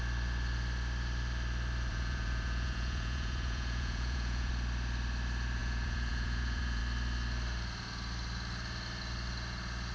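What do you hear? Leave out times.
The engine of a Genie Z-62/40 articulating boom lift, a diesel, runs steadily.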